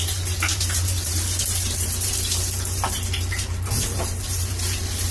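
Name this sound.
shower faucet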